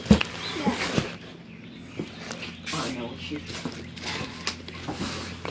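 Hands rummaging through a box of foam packing peanuts and plastic-wrapped bath bombs: rustling and light knocks, the sharpest about half a second in.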